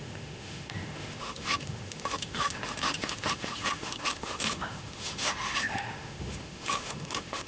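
Scaling a piece of bhetki fish on a bonti blade: the fish skin is scraped against the upright blade in quick, irregular scrapes and clicks, the loudest about halfway through.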